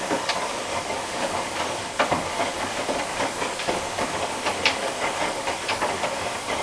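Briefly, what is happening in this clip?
Hotpoint NSWM 843C washing machine with inverter motor, its drum tumbling wet laundry on the rinse.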